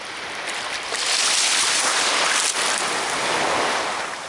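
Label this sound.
sea waves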